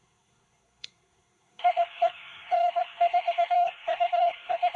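Two short clicks as a Baofeng UV-5R handheld radio is keyed. About two seconds in, the radio's speaker opens with hiss and a single beeping tone keyed on and off in short and long beeps like Morse code: the Raspberry Pi fox-hunt transmitter answering on the frequency after receiving the signal.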